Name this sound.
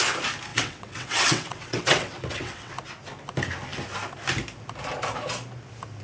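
plastic bag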